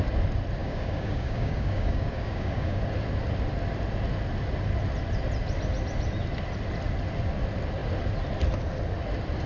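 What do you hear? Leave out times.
Gravel bike rolling along a gravel road: a steady rush of tyres on gravel under a low rumble.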